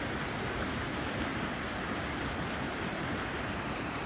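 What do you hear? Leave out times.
A rain-swollen creek of muddy floodwater rushing and churning where a side channel pours into it, a steady rushing noise.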